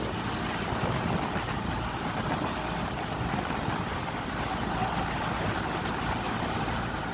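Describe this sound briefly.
Small motorboat under way: its engine running steadily under the sound of water rushing and splashing along the hull.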